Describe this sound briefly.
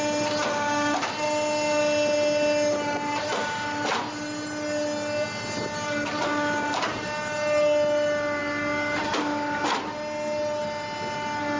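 Hydraulic sawdust briquetting press running after switch-on.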